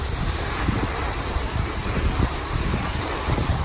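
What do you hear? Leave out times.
Wind buffeting the microphone of a camera carried by a snowboarder riding downhill, over the hiss of the board sliding on packed snow.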